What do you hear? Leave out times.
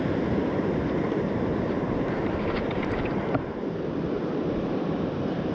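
Steady rush of wind buffeting the microphone over breaking surf.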